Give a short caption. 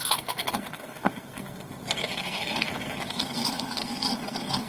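Oil and recovered refrigerant blowing out of a recovery cylinder's hose through a brass fitting into an oil drain pan. It starts as a sudden hiss with a falling whistle.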